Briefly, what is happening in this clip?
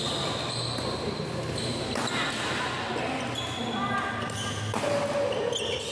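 Badminton rally: repeated sharp racket hits on the shuttlecock, heard over people talking through most of the stretch.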